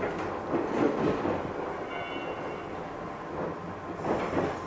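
JR 185 series electric train running, heard from the driving cab: steady running noise with wheels clattering over rail joints and points in surges, and a faint brief high squeal a couple of seconds in.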